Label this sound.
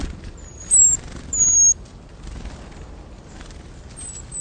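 great tit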